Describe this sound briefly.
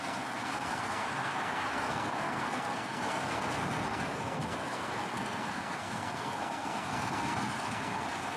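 Classic Massey Ferguson 640 combine harvester running while it cuts wheat.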